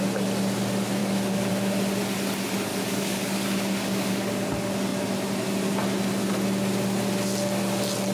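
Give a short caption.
Steady hum of kitchen machinery, such as a ventilation hood or refrigeration, with several held tones. Over it come scattered light clicks and short rustling and rubbing sounds from gloved hands handling and seasoning raw rib roasts.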